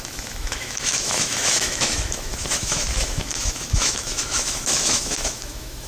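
Kitten scrambling over a shiny fabric cat tunnel: the fabric rustles, with scattered sharp clicks of claws on the material and a soft thump about three and a half seconds in.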